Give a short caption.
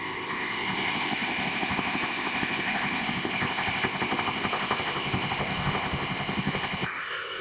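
Corded electric drill running under load, a step drill bit grinding a hole through a thin metal strip.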